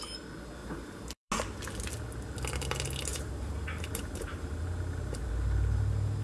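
Metal spoon clicking and scraping against a stainless steel inner pot while scooping cooked pinto beans, over a low rumble of handling noise that grows louder near the end. The sound cuts out briefly about one and a half seconds in.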